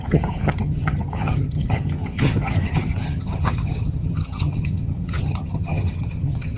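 Italian greyhound mother licking and chewing at her newborn puppy, a faint run of wet clicks and smacks as she cleans the pup and works at the birth sac and umbilical cord.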